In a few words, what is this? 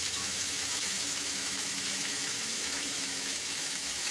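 frying greens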